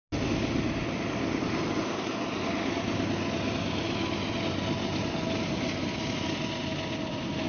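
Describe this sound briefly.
Canadian Pacific freight train passing.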